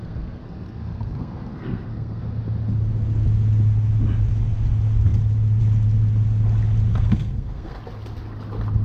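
A steady low motor drone, loudest in the middle and dipping for a moment about seven seconds in. Near the end, water splashes as a fish is scooped up in a landing net.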